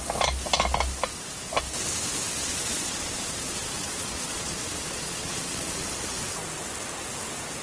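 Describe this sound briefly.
Pieces of beef sizzling on a ribbed grill plate, a steady hiss.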